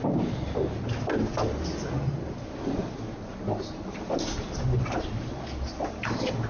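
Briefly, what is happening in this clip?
Room noise of a crowded meeting room: low, indistinct voices with scattered clicks and knocks of objects and furniture being handled.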